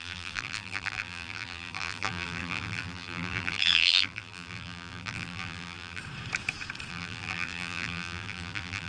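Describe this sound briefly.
Bicycle rolling on a wet asphalt road.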